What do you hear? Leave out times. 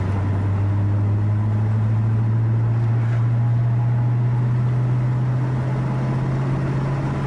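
1967 Ford Fairlane GT's V8 engine running under way with road noise.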